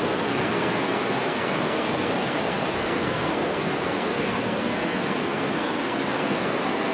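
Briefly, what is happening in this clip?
Mountain stream rushing and splashing over rocks and small cascades, a steady, even rush of water.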